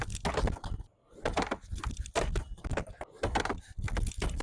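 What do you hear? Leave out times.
Skateboard on a plywood mini-ramp: wheels rolling with a low rumble and the board and trucks knocking and slapping on the wood in a rapid run of sharp impacts, over several blunt kickflip attempts in quick succession.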